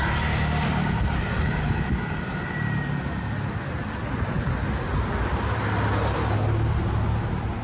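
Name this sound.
traffic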